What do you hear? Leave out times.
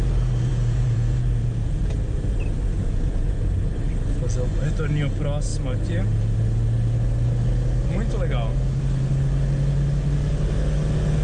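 Chevrolet Chevette 1.6 four-cylinder engine pulling under load, heard from inside the cabin, its note climbing slowly.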